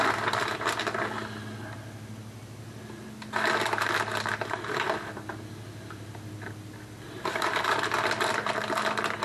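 Crinkly rustling in three bursts of a second or two each, as shredded cheddar cheese is handled and sprinkled onto smashed potatoes on a parchment-lined baking sheet.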